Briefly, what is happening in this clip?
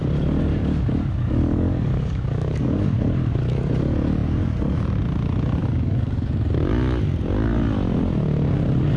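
Off-road dirt bike engine heard close up from an onboard GoPro while ridden on a race trail, its revs rising and falling over and over, with occasional knocks from the bike over rough ground.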